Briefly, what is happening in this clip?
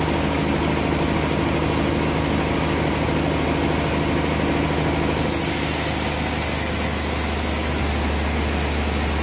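Sawmill machinery running steadily.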